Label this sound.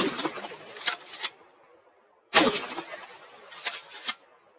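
shotgun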